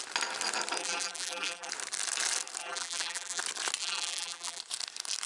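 Thin clear plastic bag crinkling as it is handled and tipped open, with a few light clicks as small plastic miniature pieces drop onto the table.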